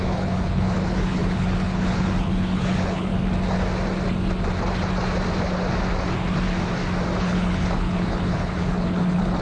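TGB Blade 1000 ATV's V-twin engine running at a steady cruising speed, a constant drone that neither rises nor falls, with wind rushing over the open vehicle.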